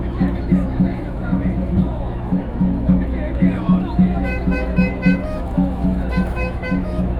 National Chiang Kai-shek Memorial Hall - Square entrance
Drum, Selling ice cream sound, Binaural recordings, Sony PCM D50 + Soundman OKM II
Taipei City, Taiwan, 10 October 2013